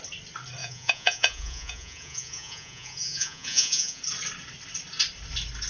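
A few sharp clicks a little over a second in, then a granular hiss with small ticks as salt is poured from a plate into a glass bowl of spice powders.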